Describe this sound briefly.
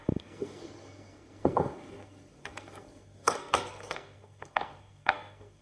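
Small metal hand tools and screws clinking and knocking on a wooden workbench as they are picked up and put down, about a dozen separate clicks at irregular intervals.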